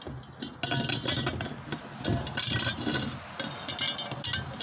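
Irregular sharp metallic clinks and knocks from steel square tubing held in pliers as it is handled and turned, with one heavier knock about halfway through.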